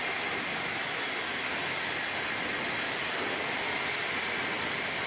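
Steady cockpit noise of a Tecnam P92 Eaglet light aircraft in flight: the engine and rushing air heard from inside the cabin, the engine throttled back to about 4,000 rpm for a descent.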